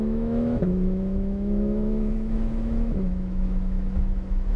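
Porsche 911 GT3's flat-six engine pulling hard under acceleration, heard from inside the cabin. Its pitch climbs, drops sharply at an upshift about a second in, climbs again, and drops at a second upshift about three seconds in, then holds steady.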